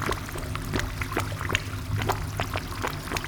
Thionville, France - Victor mine
In the main tunnel of the very old mine called Victor, a tube makes strange sounds with water flowing from a small hole.
Hayange, France, 30 October 2016, 11:00